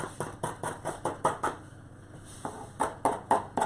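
Spatula chopping down along the rim of a round baking pan to cut away the overhanging focaccia dough: a quick series of short taps, about five a second, with a brief pause midway.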